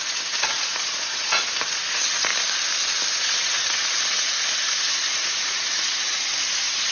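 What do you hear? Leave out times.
Chunks of raw pork sizzling in hot oil in a frying pan as they sear to brown.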